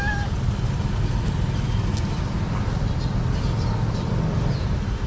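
Hungry stray cat meowing once for food: a short meow of about half a second at the very start, rising a little in pitch. A steady low rumble runs underneath it.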